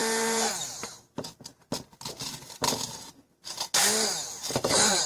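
Small electric grinder's motor grinding snacks: a steady hum that winds down in the first second, then scattered clicks, then a few short pulses that each rise and fall in pitch as the motor spins up and stops.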